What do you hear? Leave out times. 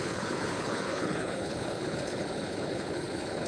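Backpacking stove on a gas canister: a faint hiss of gas and two sharp clicks.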